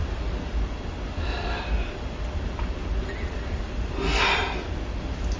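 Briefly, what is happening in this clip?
A woman in labour breathing heavily through a contraction with back pain.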